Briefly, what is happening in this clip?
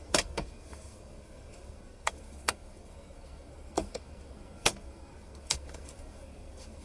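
Sharp plastic clicks and knocks from a car's AC control panel and its dashboard trim being pried and pulled loose from their locking clips. About seven clicks come at uneven intervals.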